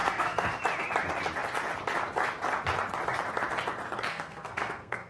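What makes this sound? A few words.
applause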